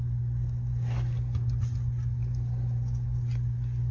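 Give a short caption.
A steady low hum, with faint scattered rustles and light ticks as strips of construction paper are handled and pressed into wet resin in a tray mold.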